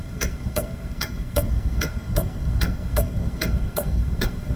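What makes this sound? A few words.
turn-signal flasher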